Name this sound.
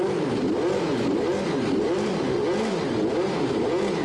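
race car engine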